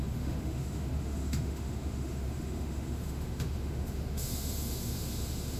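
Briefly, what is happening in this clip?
Caterpillar C13 inline-six diesel engine of a NABI 40-SFW transit bus rumbling low, heard from inside the bus.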